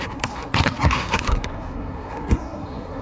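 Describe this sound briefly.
Clear plastic food containers clicking, crackling and scraping on a tiled floor as they are set down and moved by hand, in irregular bursts of sharp clicks.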